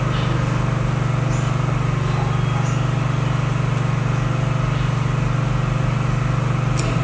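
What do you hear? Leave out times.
A steady low hum with an even level throughout, with a few faint, sharp ticks.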